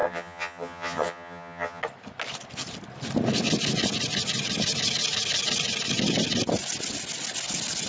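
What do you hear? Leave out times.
A few light clicks and taps.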